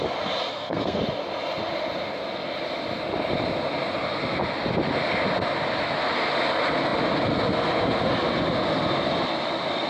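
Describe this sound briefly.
Boeing 737-800's CFM56 turbofan engines running loud as the airliner rolls out on the runway after touchdown.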